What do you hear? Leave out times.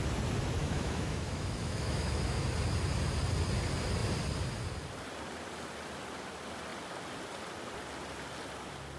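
Rushing floodwater: a steady noise of high water pouring over a dam spillway and running down a swollen stream.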